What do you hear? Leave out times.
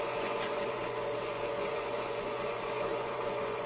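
Benchtop drill press running steadily while a tiny 1/32-inch bit, lubricated with cutting oil, slowly drills an orifice hole into galvanized steel pipe.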